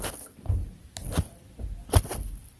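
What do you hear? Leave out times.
Light taps and scuffs of small plastic Littlest Pet Shop figures being moved by hand on a wooden floor, a few sharp clicks among low handling rumble.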